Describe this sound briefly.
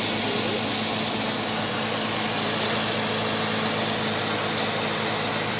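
An engine idling steadily.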